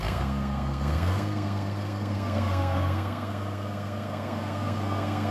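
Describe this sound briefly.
Case IH 1640 Axial Flow combine's diesel engine running.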